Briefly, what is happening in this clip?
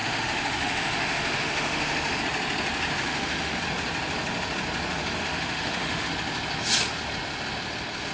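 A large motorhome's engine running steadily as it slowly pulls its enclosed trailer into line.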